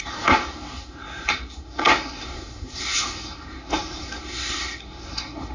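Hard plastic clicks and knocks from a white plastic baby chair's frame and tubes being handled and fitted together, with soft rubbing and rustling between. Two sharp clicks, about a second and a half apart, are the loudest.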